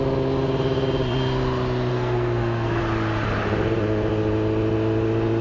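Kawasaki ZX-10R inline-four with a loud exhaust running under way. Its note breaks briefly about a second in and again near three and a half seconds in, sags in pitch between, then climbs steadily.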